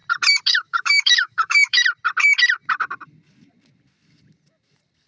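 Grey francolin calling: a fast, loud run of repeated multi-note phrases, about one every three-quarters of a second, that stops about two and a half seconds in, followed by faint low rustling.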